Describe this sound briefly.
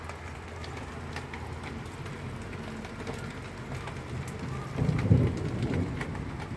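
Rain falling steadily in a downpour, as an even hiss.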